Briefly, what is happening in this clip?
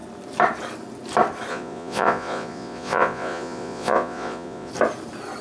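A long knife chopping a soft smoked cabbage wedge on a bamboo cutting board.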